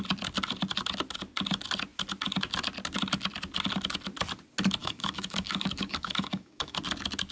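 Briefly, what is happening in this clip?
Fast, continuous typing on a 60% mechanical keyboard fitted with Gazzew Boba U4 62g silent tactile switches (Krytox 205g0 lubed and filmed), a brass plate in a plastic case, and GMK keycaps. The keystrokes run in a dense stream broken by a few brief pauses.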